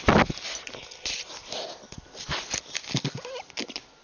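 A small shaggy dog snuffling and moving right at the phone's microphone, with a loud bump about a third of a second in and scattered short knocks and rustles from fur and handling.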